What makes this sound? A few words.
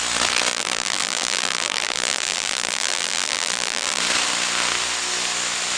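radio static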